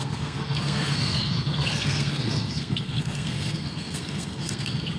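Small birds chirping in a marsh: scattered short, high whistled chirps over a steady outdoor hiss, with a few faint clicks.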